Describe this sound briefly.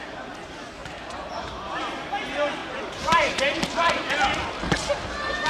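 Boxing match: shouting from ringside and sharp smacks of gloved punches landing.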